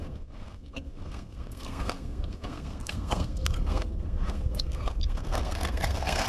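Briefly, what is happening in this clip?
Close-up crunching and chewing of shaved ice coated in milk powder: many crisp crunches in quick succession, with a metal spoon scraping the plastic bowl.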